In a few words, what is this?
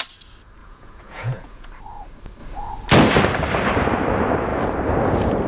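shotgun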